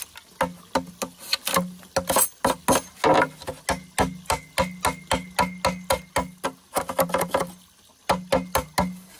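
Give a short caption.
A hand tool striking dried bamboo.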